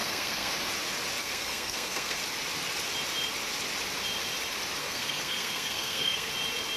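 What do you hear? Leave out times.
Heavy rain mixed with hail pelting a street, a dense, steady hiss of countless small impacts.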